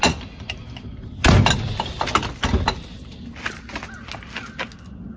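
Irregular knocks and clatter, the loudest knock about one and a half seconds in, with a few lighter clicks after it.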